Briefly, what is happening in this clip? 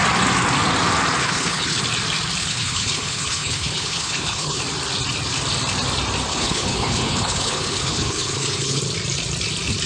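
Water sloshing in a steel basin as leafy greens are swished and washed by hand, with knife clicks on a wooden cutting board. A steady low hum runs underneath.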